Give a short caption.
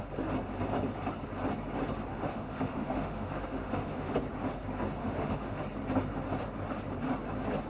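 Beko bPRO500 washing machine drum turning with water in it during its calibration cycle: a steady motor hum under water sloshing and splashing in the drum.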